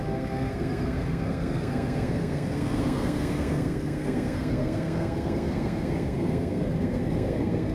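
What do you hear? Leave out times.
Motorcycle engine running steadily at cruising speed, with wind rushing over the bike-mounted camera microphone.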